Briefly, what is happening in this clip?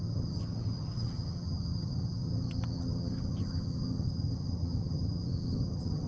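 Steady chorus of insects, a continuous high-pitched trill, over a steady low hum.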